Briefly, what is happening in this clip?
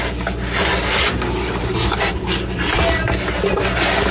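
Gloved hands rubbing seasoning into whole raw fish in a plastic bowl: irregular wet squelching and rustling.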